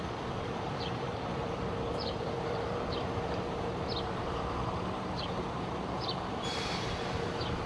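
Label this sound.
bucket truck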